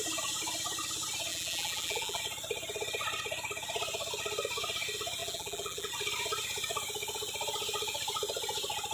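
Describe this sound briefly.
Large belt-driven bench circular saw ripping a plank lengthwise.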